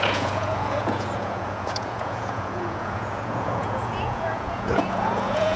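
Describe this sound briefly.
Lamborghini Countach 5000 QV downdraft V12 idling steadily with a low, even hum.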